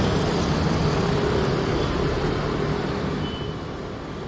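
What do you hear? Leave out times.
Street traffic.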